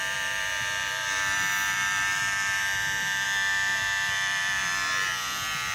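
Wahl Groomsman T-Pro cordless beard trimmer running without cutting hair: a steady electric buzz made of many tones, strongest in the upper range. It is a little loud for a trimmer, with a sound much like a hair clipper.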